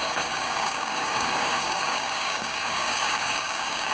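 Onion, capsicum and green chilli sizzling in hot oil in a kadhai, a cornflour and red chilli paste just poured over them: a steady frying hiss.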